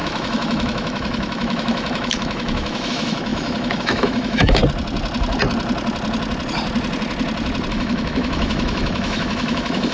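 A boat's outboard motor idling steadily. A loud knock comes a little under halfway through, then a smaller one a second later.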